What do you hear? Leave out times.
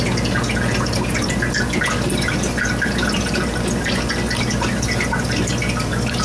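Aquarium water dripping and trickling in small irregular plinks over the steady low hum of the tank's filter pump.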